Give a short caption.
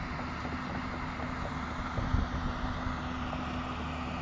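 A two-wheeler's engine running steadily while riding over a dirt construction track.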